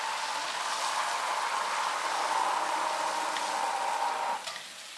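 Chicken pieces sizzling and bubbling in a hot pan on a gas burner just after a splash of water was added: a dense, steady hiss with a steady high tone in it, which drops away suddenly near the end.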